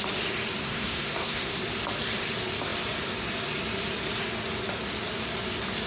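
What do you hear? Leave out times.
Chopped meat and fat frying in a hot pan.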